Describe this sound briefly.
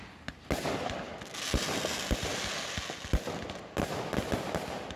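Aerial fireworks display: shells bursting in quick succession, sharp bangs over a continuous rushing hiss.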